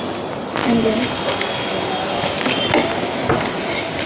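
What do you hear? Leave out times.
Scattered small plastic clicks and handling sounds from a toy remote-control car as its charging-port cover is opened and the charger plugged in.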